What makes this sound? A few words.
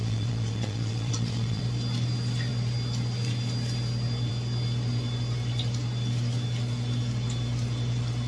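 hum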